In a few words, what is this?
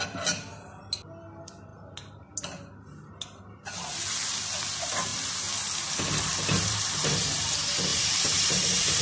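frying food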